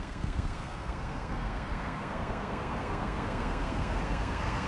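Road traffic noise, a steady hiss of passing vehicles growing gradually louder.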